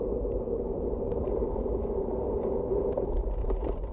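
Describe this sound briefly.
Wheels rolling steadily over an asphalt path, with wind rumbling on the microphone and scattered small knocks from bumps.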